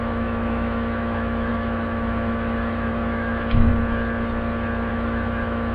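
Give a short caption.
Steady electrical mains hum in the recording, made of several steady pitches at once.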